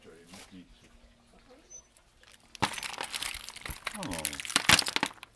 Espace culturel Assens, Nussernte trocknen
Assens, Nüsse trocknen lassen, Brunnengeräusche